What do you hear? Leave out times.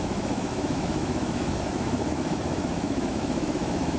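Steady rush of water from a large fountain's many jets splashing down, with a helicopter's engine and rotor running overhead.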